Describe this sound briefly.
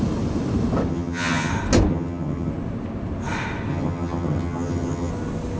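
Inside a Nagoya Municipal Subway 3000 series chopper-controlled train.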